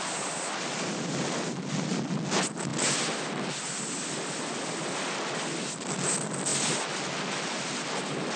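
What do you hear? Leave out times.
Wind rushing hard over a jumper-mounted camera's microphone under a spinning, line-twisted parachute canopy, surging louder several times.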